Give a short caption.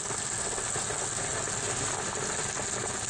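Pork trotter broth (nilaga) boiling steadily in a large pot: a soft, continuous bubbling hiss with a few light pops.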